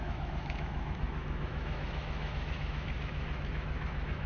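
Diesel-electric locomotive of a standing train idling, a steady low-pitched drone.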